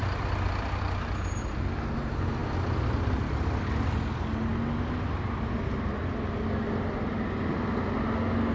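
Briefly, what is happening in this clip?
Road traffic.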